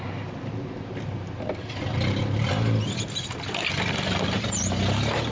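Car engine heard from inside the cabin, pulling harder from about two seconds in, with the body and loose interior rattling and clattering as the car drives over rough, uneven forest ground. There is a brief high squeak near the end.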